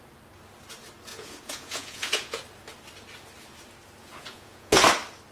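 Light clicks and rattles of dry ice pellets and a clear plastic cup being handled in gloved hands, with one louder short clatter about four and a half seconds in.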